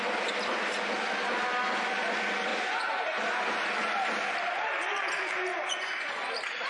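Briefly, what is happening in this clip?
A basketball being dribbled on a hardwood court during live play, under voices.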